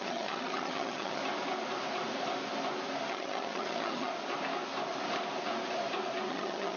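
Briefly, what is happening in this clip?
Steady rushing hiss with a low, even hum beneath it and a few faint clicks.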